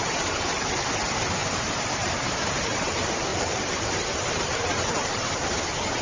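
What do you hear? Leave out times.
Floodwater rushing down a flight of stairs and across a station floor: a steady, loud rushing of water.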